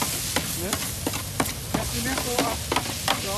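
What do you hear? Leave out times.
Food sizzling and frying in a hot pan, with a metal utensil clinking and scraping against the pan as the food is stirred.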